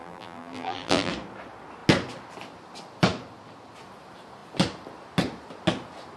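A basketball bouncing on a concrete floor as children dribble it: about seven separate bounces at uneven spacing.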